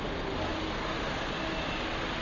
Soundscapes > Urban
Cardiff - Quay St
fieldrecording, cardiff, citycentre, city